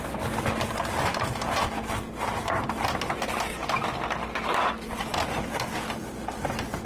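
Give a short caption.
A folded paper napkin wet with baby oil rubs back and forth over the hard plastic of a 1983 G.I. Joe Skystriker toy jet. The scratchy wiping carries on throughout, with scattered sharp clicks and knocks from the plastic parts being handled.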